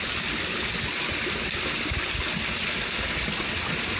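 Small garden waterfall spilling over stacked stones into a koi pond: a steady splashing water sound, with a couple of soft low thumps.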